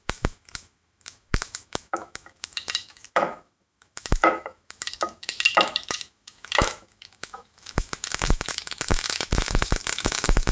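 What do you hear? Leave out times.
Mustard seeds crackling as they burst in hot oil in a pan.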